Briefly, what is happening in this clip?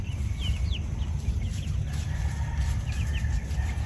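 Chickens foraging and clucking softly.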